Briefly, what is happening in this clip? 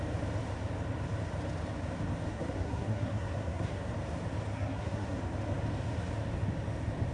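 Class 37 diesel-electric locomotive's English Electric V12 engine running steadily at idle.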